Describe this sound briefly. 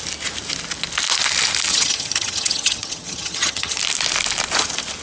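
Crunchy foam-bead slime being squished and stretched by hand, giving faint, scattered crackles and small pops.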